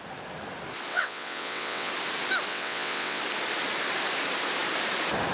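River water rushing over rocky rapids: a steady, loud hiss. Two short high chirps cut through it, about a second and a half and nearly two and a half seconds in.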